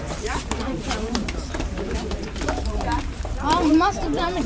Viktoriapark, Berlin, Deutschland - Kreuzberg monument, steps on stairs
stairway, steps of visitors at the iron Kreuzberg monument, which gave this part of Berlin its name.
(Sony PCM D50, DPA4060)
Berlin, Germany, 24 August 2013, 11:40